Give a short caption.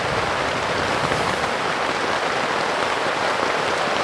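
Rain falling steadily, a dense hiss of drops on a surface.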